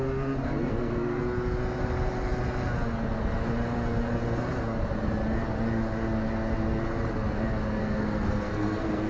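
Two-stroke motorcycle engines running while riding at a steady pace, their pitch mostly level with small rises and dips, over a constant rush of wind and road noise.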